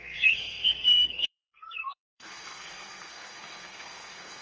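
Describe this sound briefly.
Birds singing.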